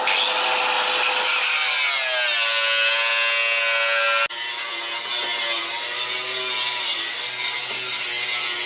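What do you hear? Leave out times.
Power tool cutting, its motor pitch shifting as it works.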